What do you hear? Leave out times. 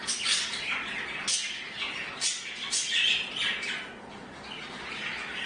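Several budgerigars chattering and squawking without a break: a busy warble of chirps with many sharp clicks mixed in.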